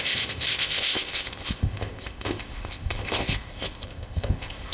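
Hand saw cutting through the protruding end of a metal bolt with rapid back-and-forth rasping strokes. After about two seconds the strokes become slower and fainter.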